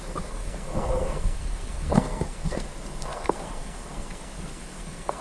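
Muffled underwater sound heard through a GoPro's waterproof housing in a creek: a steady low rumble of moving water with scattered sharp clicks and a few short muffled bursts.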